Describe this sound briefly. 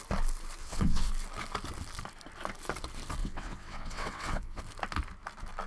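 Foil wrapper of a trading-card pack crinkling and tearing as it is opened, and the cards handled, with many small crackles. Two sharper knocks stand out.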